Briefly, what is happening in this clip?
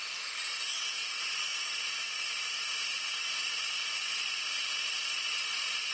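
A toy quadcopter's small brushed motors start up suddenly and run steadily with their propellers turning, giving a high-pitched whine. One of its four motors is burnt out and does not turn.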